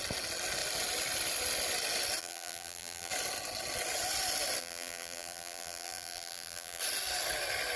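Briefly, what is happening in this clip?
Big-game fishing reel giving line under load, a sustained whirring whine that wavers in pitch while a hooked shark pulls.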